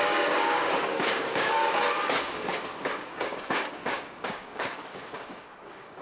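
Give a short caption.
Steam excursion train passing.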